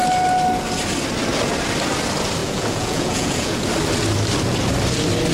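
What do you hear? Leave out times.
Sea waves washing and rushing against a sailing ship's hull as it runs under sail, with wind.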